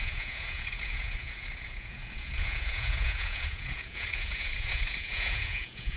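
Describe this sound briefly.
Skis hissing and scraping over packed snow on a fast downhill run, with wind rumbling on the body-worn camera's microphone.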